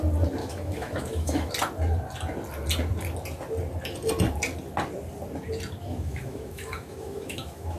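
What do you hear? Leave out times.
People eating by hand: chewing, with scattered small clicks and taps of fingers and food against plates.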